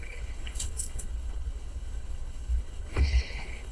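A computer mouse clicks sharply about a second in, with a couple of fainter clicks just after; near the end there is a short, soft breath.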